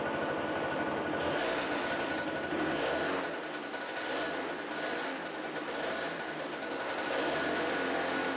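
Small scooter engine running, with its exhaust just refitted on a homemade gasket. A fast, rattly beat shifts in pitch as the throttle is opened and eased off a few times.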